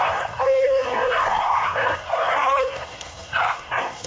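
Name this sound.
dog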